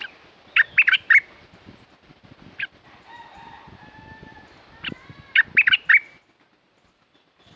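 Stripe-throated bulbul singing: two loud bursts of four or five quick notes, about a second in and again about six seconds in, with softer whistles between them.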